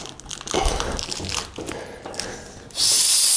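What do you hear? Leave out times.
Vee Tire Snow Avalanche studded fat-bike tire being worked by hand on its rim: scattered rubber rustling, creaking and scraping as the bead is pushed and pulled.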